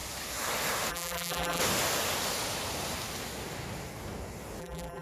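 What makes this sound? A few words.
ocean waves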